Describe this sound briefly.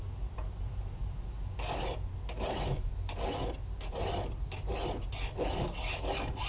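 Hand file scraping across the spine of a steel balisong knife blade, cutting rope-pattern filework.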